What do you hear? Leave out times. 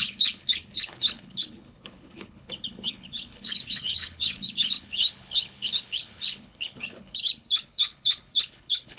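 A group of ducklings peeping.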